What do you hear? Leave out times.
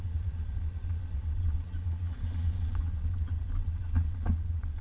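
1991 Isuzu Trooper driving on a dirt two-track, heard from inside the cab: a steady low rumble of engine and tyres, with a few sharp knocks and rattles.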